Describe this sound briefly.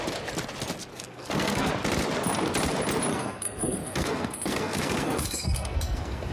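Battle gunfire from a World War II war film: many guns firing at once in rapid shots and bursts.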